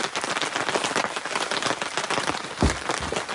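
Rain falling, with many small scattered drop ticks and one dull thump about two and a half seconds in.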